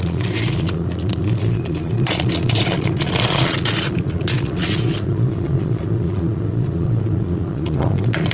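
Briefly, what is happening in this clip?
Hands unwrapping a plastic dehumidifier box: crinkling plastic shrink wrap, a foil seal being peeled off, and the plastic tub and lid clicking and scraping, over a steady low hum.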